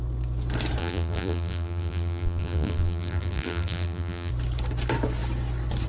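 Cardboard package being opened by hand: scattered rustles and scrapes, with one sharp snap a little under three and a half seconds in.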